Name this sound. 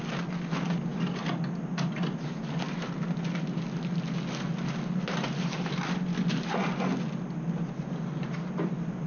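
plastic bag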